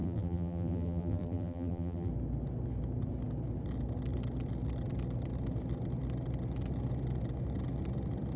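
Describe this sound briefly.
Heavy truck's diesel engine and road noise heard from inside the cab while driving, a steady drone.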